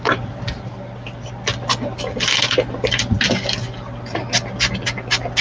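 Two short hissing spritzes from a small pump spray bottle of gold shimmer spray, about two and a half and three and a half seconds in. After them comes a run of light, evenly spaced clicks, about four a second.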